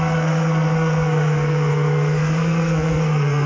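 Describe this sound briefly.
FPV racing quadcopter's motors and props droning steadily, the pitch dipping briefly a couple of times with throttle.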